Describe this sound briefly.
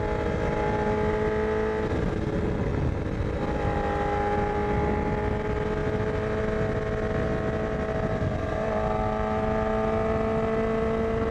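Honda CBR1000RR Fireblade's inline-four engine with a Yoshimura exhaust, running at a steady road speed, its note drifting slightly up and down with a few brief breaks. Wind noise rushes on the onboard microphone underneath.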